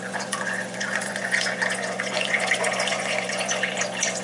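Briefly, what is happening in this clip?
Purified water from an RO/DI unit's product line and wastewater from its drain line trickling and dripping into two small glasses.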